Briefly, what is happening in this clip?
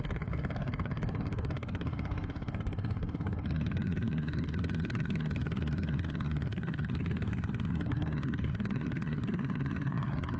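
Single-cylinder Kubota diesel engine of a two-wheel walking tractor running steadily while it hauls a trailer loaded with rice sacks through a muddy field.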